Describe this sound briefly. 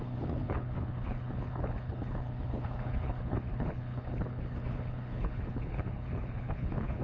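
Yamaha 150 hp outboard running steadily at cruising speed, about 24 mph, while towing a tube, with a constant low drone. Wind buffets the microphone over the engine.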